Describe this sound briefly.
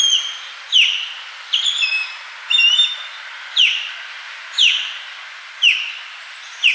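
Osprey calling.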